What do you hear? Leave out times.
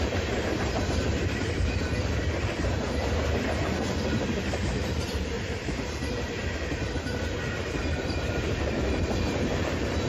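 Freight train rolling past.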